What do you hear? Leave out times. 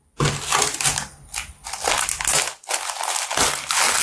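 Small plastic zip bags crinkling as they are handled, opened and emptied of beads and charms, in three long stretches of crackling separated by pauses.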